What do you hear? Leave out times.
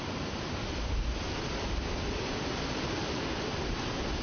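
Hurricane-force eyewall wind and driving rain, a loud continuous rush of noise with heavy wind buffeting on the microphone.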